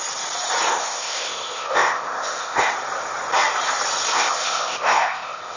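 Recorded steam locomotive sound from a Hornby HM7000 decoder's W1 sound file, played through a small boom speaker: slow, evenly spaced exhaust chuffs, a bit over one a second, over a steady hiss, with one sharper click near the middle.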